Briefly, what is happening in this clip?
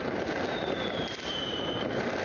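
Many fireworks and firecrackers going off at once in a dense, continuous crackling and popping.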